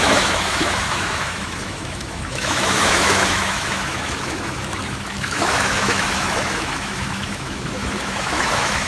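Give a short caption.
Small lake waves washing against the shore.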